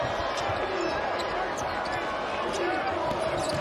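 Arena crowd noise during a college basketball game, with a basketball being dribbled on the hardwood court in a few short knocks.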